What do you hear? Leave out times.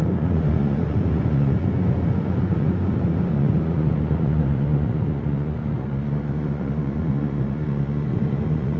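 KTM 390 Duke single-cylinder engine running steadily while cruising on the road, with wind and road noise over the engine.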